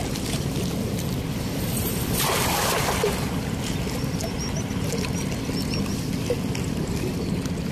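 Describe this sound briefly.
Steady rush of flowing water, with a low steady hum underneath.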